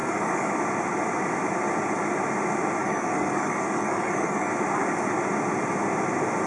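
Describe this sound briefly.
Cabin noise inside a Boeing 777-200 as its jet engines spool up for takeoff.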